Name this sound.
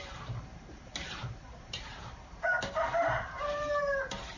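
spatula stirring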